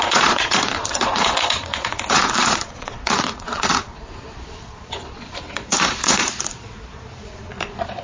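Glass marbles clicking and clattering against each other and a plastic hexagon-tile marble track, dropping into a clear plastic collection box: a dense clatter for the first few seconds, then a few scattered clicks about six seconds in.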